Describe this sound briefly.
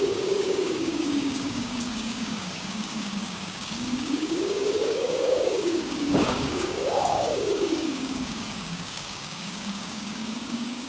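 Steady rain hiss with occasional thunder, under a single tone that slides slowly up and down.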